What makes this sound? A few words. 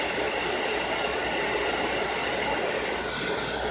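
hair dryer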